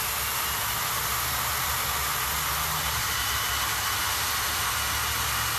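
Electric drill running steadily, spinning a hard-plastic threaded piece while a strip of coarse sandpaper is held against the threads: a steady sanding hiss over the drill motor's hum.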